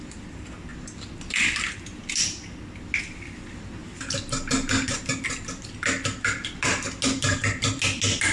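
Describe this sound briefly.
Eggs cracked on the rim of a glass bowl: a few sharp cracks and taps with pauses between.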